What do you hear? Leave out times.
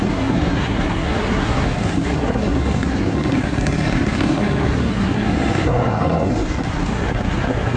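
Dirt bike engine running steadily under way, its note shifting a few times as the bike changes speed.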